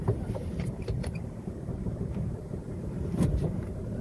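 A small open boat's motor runs steadily under wind and water noise, with a few sharp knocks; the loudest comes about three and a half seconds in.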